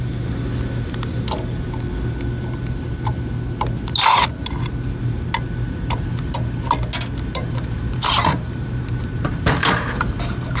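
Cordless impact driver run in three short bursts to back out the screws on a vent motor's start-capacitor cover, the first and loudest about three and a half seconds in, with clicks and rattles of the metal cover being handled. A steady low hum runs underneath.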